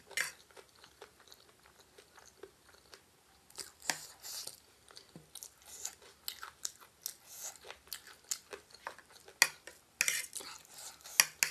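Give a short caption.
Close-miked chewing of a mouthful of spicy chatpate, a puffed-rice snack, heard as an irregular run of sharp mouth clicks. A metal spoon scrapes and clinks on the plate between bites.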